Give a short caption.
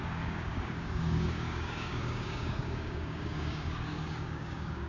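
Strong wind blowing on the phone's microphone as a low rumble, with road traffic passing.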